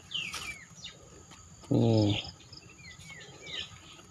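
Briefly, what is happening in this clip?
Outdoor rural ambience: scattered bird chirps and short calls with a faint steady high insect hum.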